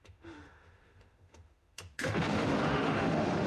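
Electric kettle blowing up: a few light clicks and knocks, then, about two seconds in, a sudden loud blast that carries on as a long hiss, slowly fading.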